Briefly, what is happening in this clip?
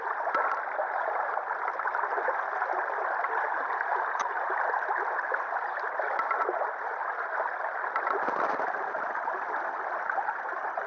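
Shallow river water running steadily over and along a concrete sill, a continuous rushing gurgle, broken by a few short knocks and splashes.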